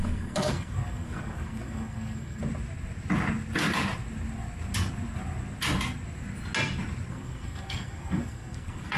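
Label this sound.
ladle stirring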